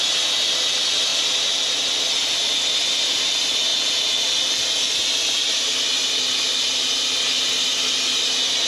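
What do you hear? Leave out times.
Compressed air hissing loudly and steadily out through an RV shower valve as the water line is blown out for winterizing.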